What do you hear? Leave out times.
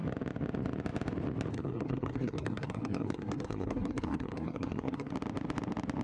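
SpaceX Starship's Super Heavy booster, its 33 Raptor engines firing during ascent, heard from far off as a loud, continuous rumble thick with crackle.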